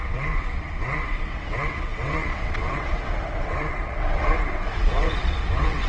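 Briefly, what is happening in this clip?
A vehicle engine running steadily under a low rumble.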